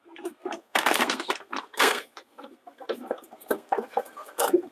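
Irregular clicks, taps and rustles of kitchen handling, with a few louder bursts about one and two seconds in, as cream cheese is fetched and opened for the mac and cheese.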